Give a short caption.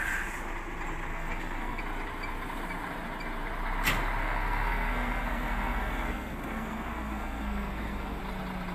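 Diesel semi-truck engines running in a truck yard. A steady low rumble is broken by a few sharp clicks.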